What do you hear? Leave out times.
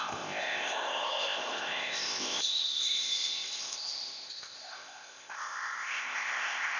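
Basketball being dribbled and bounced on a hardwood gym court during a game, echoing in a large hall, with players and spectators shouting and calling out throughout.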